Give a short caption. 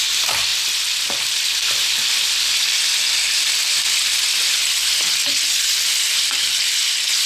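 Oysters and vegetables in sauce sizzling steadily in a frying pan, with a wooden spatula stirring and giving a few short knocks against the pan.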